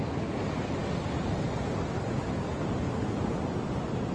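Rushing whitewater of a river rapid: a steady, dense hiss of churning water close to the microphone.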